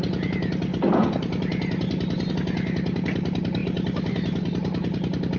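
A steady, rapidly pulsing mechanical hum like a small motor running nearby. About half a second in there is one loud downward-sliding call, and a few faint short chirps come through.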